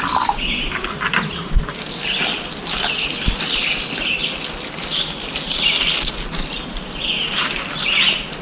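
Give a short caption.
Songbirds chirping and singing in woodland, many short calls overlapping throughout, with a few faint knocks.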